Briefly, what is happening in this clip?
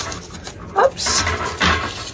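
Thin plastic tablecloth strips rustling and crinkling faintly as they are knotted onto a wire wreath frame and pulled snug.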